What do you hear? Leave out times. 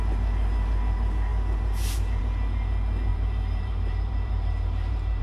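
VIA Rail F40PH diesel locomotive pulling a passenger train through a level crossing, its engine giving a steady low rumble.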